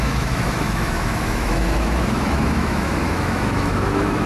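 Steady engine and road noise of a moving vehicle, heard from inside its cabin.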